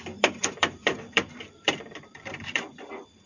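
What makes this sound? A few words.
myna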